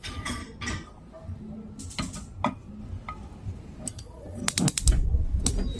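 Chopsticks tapping and scraping in a nonstick frying pan while an omelette is rolled against the pan's edge, then the pan knocking and sliding on the gas-stove grate, with clusters of sharp clicks about four and a half and five and a half seconds in.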